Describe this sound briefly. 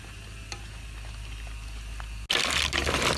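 Mussels stirred with a spatula in a metal wok of steaming broth.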